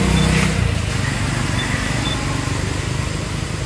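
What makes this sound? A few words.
motor vehicle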